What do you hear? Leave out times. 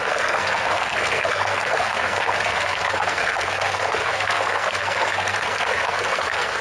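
Steady running water, like a small babbling stream: an even, unbroken trickle and rush with fine splashy detail.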